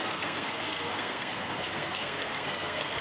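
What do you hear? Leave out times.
Heavy rain falling in a steady, dense hiss, pouring onto and off corrugated roof sheeting.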